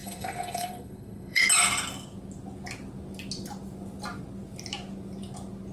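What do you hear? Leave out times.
Kitchen clinks and scrapes as an emptied coconut-milk tin is rinsed out with a cup of water and scraped into a saucepan with a silicone spatula.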